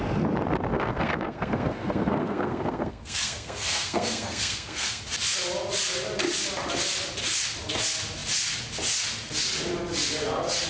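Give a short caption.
Wind buffeting the microphone while riding along an open road.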